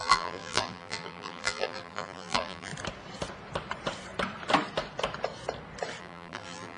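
Irregular clicks and clinks of cutlery and dishes during a meal, a few a second, a couple of them ringing briefly.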